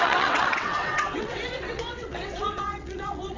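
Audience laughing and chattering. The laughter thins after about a second and a half into scattered voices.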